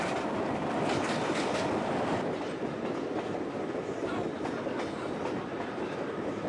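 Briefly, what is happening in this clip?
Passenger train running along the line, heard from an open carriage window: a steady rolling noise with wheels clicking over the rail joints.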